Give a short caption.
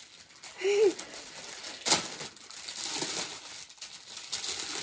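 Foil mailer bag and plastic wrapping crinkling and rustling in irregular bursts as it is torn open and unwrapped by hand.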